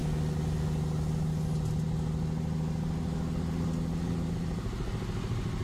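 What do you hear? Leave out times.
Vehicle on the move: a steady engine and road drone whose pitch shifts now and then, with three or four sharp knocks along the way.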